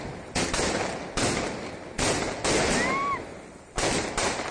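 Multi-shot box of stacked firework rockets firing in quick succession: six sharp bangs in under five seconds, each followed by a fading crackle, with a short whistle rising and falling about three seconds in.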